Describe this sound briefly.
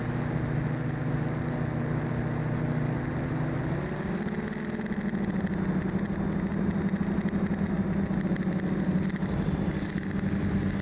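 The electric motors and propellers of a DJI F550 hexacopter humming steadily in flight, picked up by a camera mounted on the frame.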